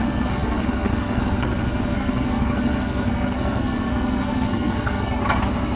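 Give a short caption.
Truck crane's engine running at a steady drone, with three short sharp knocks.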